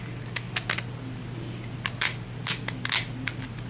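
Hard plastic parts of a Jet Wyvern Beyblade clicking as they are handled and fitted together: a few light clicks in the first second, then three louder, sharper clicks in the second half.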